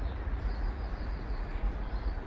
Cressingham Rd, Reading, UK - Reading Buddhist Priory Garden Ambience
Ten minute ambience of Reading Buddhist Priory's garden (Spaced pair of Sennheiser 8020s + SD MixPre6)